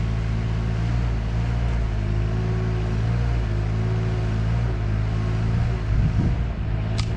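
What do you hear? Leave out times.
Yanmar SV17 mini excavator's three-cylinder diesel engine running steadily while it digs, its pitch dipping and recovering briefly with the hydraulic load.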